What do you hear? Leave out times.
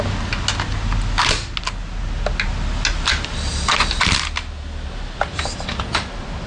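Hand ratchet clicking in short, irregular runs, with a few louder sharp clicks, as the bolts of a plastic timing cover are snugged down.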